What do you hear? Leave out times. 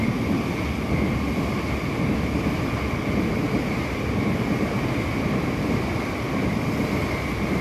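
MTR R-train electric multiple unit passing at high speed.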